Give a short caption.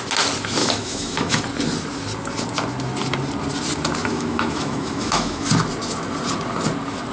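Sheet of 80 g/m² office paper being folded and creased by hand: scattered faint crinkles and soft taps as fingers press along the folds and turn the folded piece.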